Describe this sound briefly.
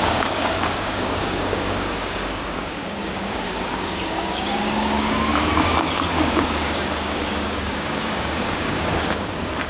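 Steady road-traffic noise from cars on the street by the level crossing.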